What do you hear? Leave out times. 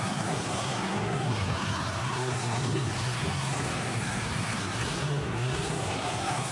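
Several stock full-size demolition derby cars' engines running and revving together, their pitches rising and falling again and again over a loud, steady din.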